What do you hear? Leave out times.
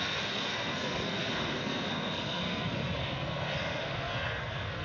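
Twin-engine jet airliner's turbofan engines at high power on its takeoff run.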